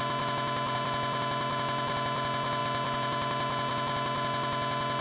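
Experimental noise drone: a dense, steady cluster of many held tones with a rapid flutter in the bass, unchanging throughout.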